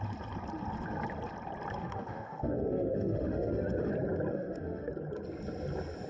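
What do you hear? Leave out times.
Scuba regulator breathing heard underwater.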